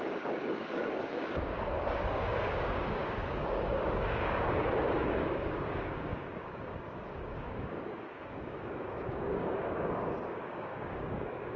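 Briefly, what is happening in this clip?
Airbus Beluga XL's twin Rolls-Royce Trent 700 turbofans at takeoff power, a loud, steady jet roar as the aircraft accelerates and lifts off.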